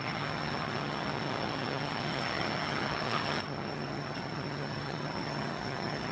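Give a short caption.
Steady road traffic, with motorcycles and cars passing and engine and tyre noise.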